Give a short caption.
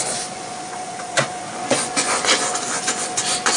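The pointed wooden end of a brush handle scratching ink strokes onto sketchbook paper, in several short, separate scrapes.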